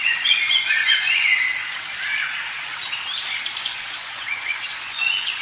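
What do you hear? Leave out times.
Birds chirping and calling in many short notes over a steady hiss, a nature soundscape.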